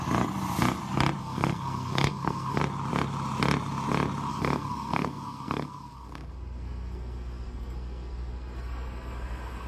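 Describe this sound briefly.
A short rhythmic intro beat.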